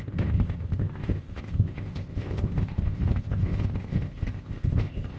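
Footsteps of several people walking on a hiking trail, an irregular run of footfalls several a second, over a steady low rumble.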